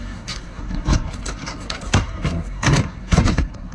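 Metal lever handle and latch of a wooden door clicking and rattling as the door is opened, with a series of knocks; the loudest come about three seconds in.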